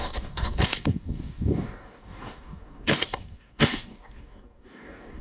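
Three shots from a CZ 12-gauge shotgun fired at a flushing pheasant. One comes about half a second in, then two louder ones about three-quarters of a second apart.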